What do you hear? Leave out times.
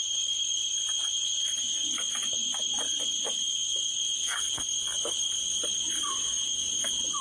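Steady high-pitched insect drone from the surrounding forest, with scattered wooden clicks and knocks as green sticks are laid across a stick grill frame.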